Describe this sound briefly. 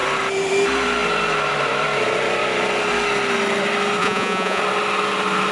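Wet-dry shop vacuum running steadily with a cordless jigsaw cutting a thick wooden baffle board through its hose.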